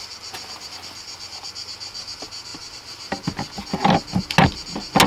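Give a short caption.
Steady high-pitched chorus of insects chirping, with scattered knocks and clicks.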